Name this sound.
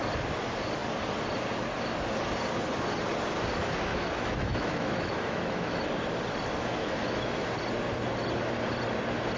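dragline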